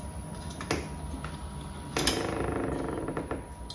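Metal door-lever hardware being handled and fitted onto its spindle: a sharp click about a second in, then a longer rasping creak of metal parts sliding together.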